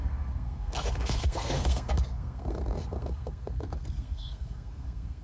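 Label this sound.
cardboard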